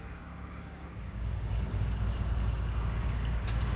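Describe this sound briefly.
McLaren 12C's twin-turbo V8 running through its sport exhaust while the car stands still.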